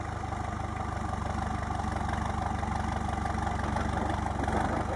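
Toyota Land Cruiser BJ60's diesel engine running steadily, growing slightly louder about two seconds in.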